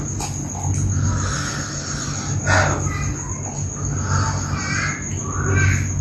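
Close-up eating sounds of cup instant fried noodles: chewing, slurping and forks scraping the cups, with a louder click about two and a half seconds in. A steady high-pitched whine and a low hum run underneath.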